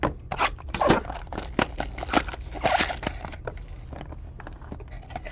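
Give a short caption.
Cardboard trading-card boxes being handled and stacked on a table: scattered taps, knocks and scrapes over a steady low hum.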